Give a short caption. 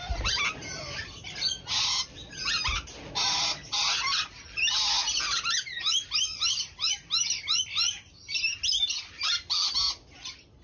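Ornate lories giving harsh, high-pitched screeching squawks.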